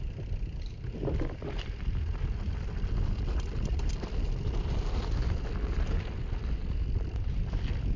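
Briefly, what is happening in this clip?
Steady low rumble of wind buffeting the microphone while moving quickly along a dirt trail, with scattered faint clicks and knocks.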